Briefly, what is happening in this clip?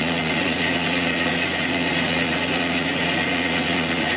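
JMT WV260 metal-cutting band saw running steadily, its blade sawing through a solid round metal bar under flood coolant.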